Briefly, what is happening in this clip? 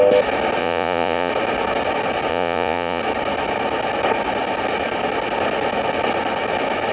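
Sony ICF-2010 shortwave receiver scanning across the AM shortwave bands, giving steady static hiss through its speaker with no station held.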